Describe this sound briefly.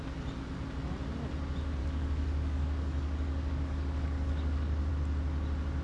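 Camp generator running with a steady low hum.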